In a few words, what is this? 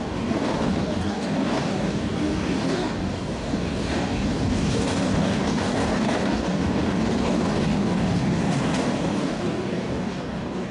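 freight train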